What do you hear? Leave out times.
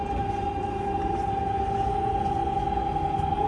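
Electric train running.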